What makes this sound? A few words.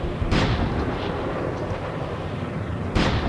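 boom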